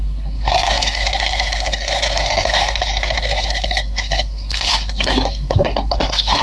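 Crispy fried onion pieces rattling in a plastic jar as it is shaken over a pot, a fast continuous rattle for about three seconds, then several separate clicks and taps from the jar.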